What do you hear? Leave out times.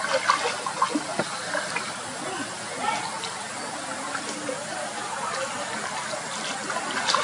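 Water splashing and sloshing as a young macaque swims.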